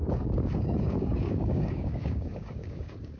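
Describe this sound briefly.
Wind buffeting the microphone over a horse's hooves splashing through shallow water at a canter.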